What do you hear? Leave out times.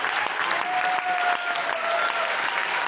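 Theatre audience applauding with dense clapping and a few voices calling out.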